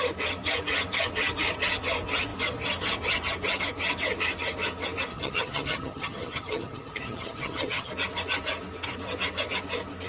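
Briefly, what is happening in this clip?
Rapid, rhythmic rasping strokes of a tool working metal, over a steady machine hum.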